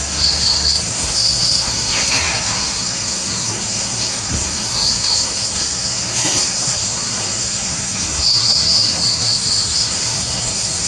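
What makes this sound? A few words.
insects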